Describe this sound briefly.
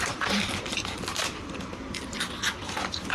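Close-miked eating sounds: chewing and crunching of chocolate snacks with wet mouth clicks and smacks, coming as irregular short crisp clicks.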